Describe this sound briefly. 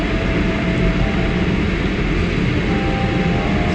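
Steady rumbling background noise of a restaurant room, even in level throughout.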